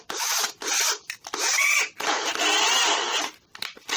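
Cordless 12 V drill-driver, powered by a pack of recycled 18650 laptop cells, run in a series of short bursts on the trigger. Its motor whines up in pitch as it spins up near the end, and it runs with plenty of power on the freshly charged pack.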